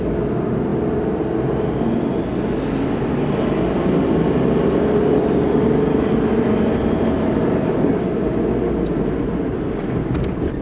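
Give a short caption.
Steady road and engine noise of a car driving in city traffic, heard from inside the cabin.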